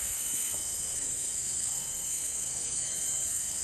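Steady high-pitched insect chorus, with a faint low rumble underneath from about a second in.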